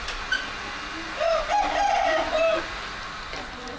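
A rooster crowing once, a single call of about a second and a half near the middle, over faint outdoor background noise.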